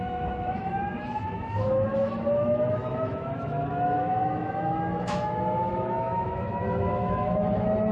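JR Kyushu 813 series electric train (KuMoHa 813-218) pulling away, its Toshiba GTO VVVF inverter whining in several tones that step and then rise steadily in pitch as the train accelerates. A single sharp click sounds about five seconds in.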